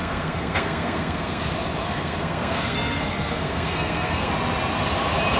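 DART light rail train approaching on street track, its running noise growing steadily louder as it nears, with a steady whine coming in near the end.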